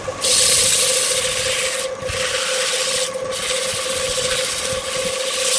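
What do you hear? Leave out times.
Hand sanding on a spinning wood lathe.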